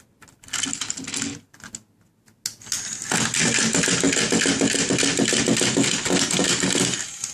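Battery-powered Chubby Puppies toy dog switched on and waddling, its motor and plastic feet clattering fast on the tabletop: a short burst about half a second in, then a longer run from about three seconds in that stops just after seven.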